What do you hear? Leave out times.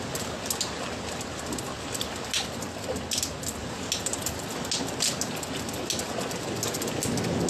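Thunderstorm: rain falling.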